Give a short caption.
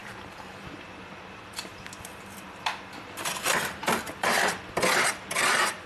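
Soft, powdery freezer frost crunching: scattered faint crackles and clicks.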